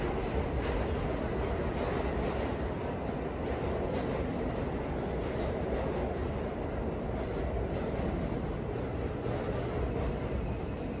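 R160B subway train pulling out along the platform, running steadily with its wheels clicking over the rail joints. A thin, high whine comes in near the end.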